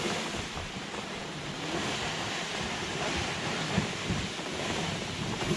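Wind rushing and buffeting on the microphone, over the steady scraping hiss of plastic ice-fishing sleds dragged across snow.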